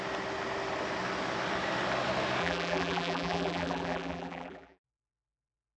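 A motor vehicle running steadily, engine hum under road noise, fading out near the end.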